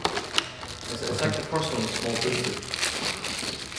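Clear plastic packaging crinkling and rustling as a wrapped clipper accessory is handled and pulled from its box, with a few sharp clicks and taps in the first second.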